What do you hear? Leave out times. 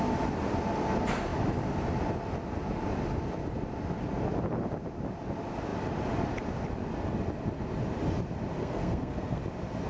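Passenger train rolling slowly through a station, heard from inside a coach with the door open: a steady rumble of wheels on rails.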